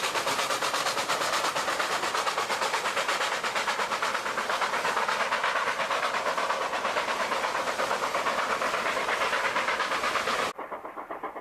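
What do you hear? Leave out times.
Coal-fired steam locomotive working hard, with rapid exhaust chuffs running together into a loud continuous hiss and rumble.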